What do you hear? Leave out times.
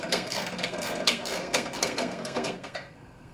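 Socket ratchet clicking quickly as a 7/16 inch nut is spun off a bolt.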